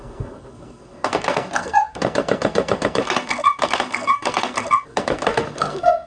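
A rapid run of loud clicks and knocks, starting about a second in and lasting about five seconds, ending in a sharp crack near the end.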